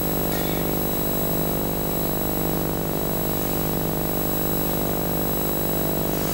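Steady electrical hum with many evenly spaced overtones over tape hiss, the background noise of a home-video camcorder recording, with a faint click about half a second in.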